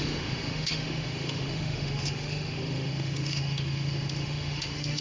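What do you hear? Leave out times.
Scattered light clicks and rattles as a satellite receiver's circuit board and black plastic case are handled and the board is lifted out, over a steady low hum.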